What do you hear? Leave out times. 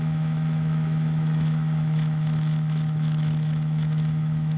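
Small engine of a powered hang-glider harness running steadily at one pitch during a climb, with a constant droning note and no change in throttle.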